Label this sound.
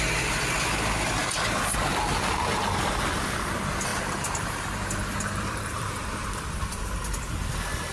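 vehicle engine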